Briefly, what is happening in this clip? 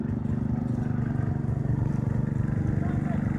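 Small riding lawn mower engine running steadily as the mower drives through shallow water, its pitch shifting slightly a few times.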